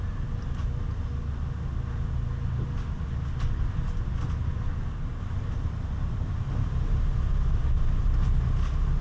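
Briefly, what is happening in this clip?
Scania CN280UB city bus on the move, heard from inside the passenger cabin: its 9.3-litre Scania DC9 five-cylinder diesel and the road noise make a deep, steady drone.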